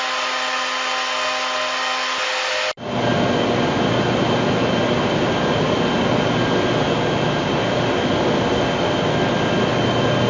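Steady industrial machinery noise with a humming tone. About two and a half seconds in it cuts off abruptly, then comes back as a louder, rougher rushing noise with a low hum underneath.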